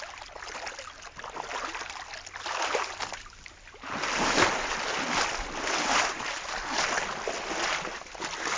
Polisot, France - Swimming
The Seine river is flowing from the Burgundy area to the Normandy area. In this part of the river, ther's no footpath to walk along the river. So we made the choice to discover the river swimming. As we didn't have any choice, we made 139 km swimming like that, during a little more than one week. It was quite long but very beautiful.